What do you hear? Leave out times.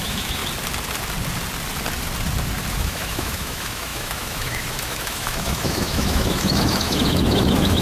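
Steady rain falling.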